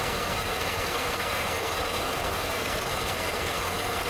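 A 2004 Chevy Silverado's 5.3-litre V8 idling and running rough. The computer is pulling fuel, with short-term fuel trim near minus 20 percent, because the bank one upstream oxygen sensor reads full rich; the technician takes this for an oxygen sensor problem behind the lean and misfire codes.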